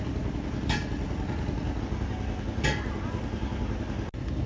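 Two sharp metal clinks about two seconds apart, from hand tools being worked on a bare truck engine block, over a steady low rumble.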